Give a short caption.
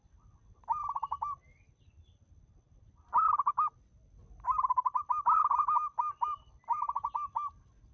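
Zebra dove (perkutut) cooing.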